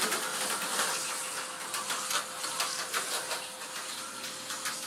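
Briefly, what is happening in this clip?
HO-scale Tyco slot car on a 440x2 chassis running on plastic track: a steady high hiss from its small motor and pickup shoes, with rapid clicking over the track joints. The sound grows louder and fainter as the car comes near and goes away around the layout.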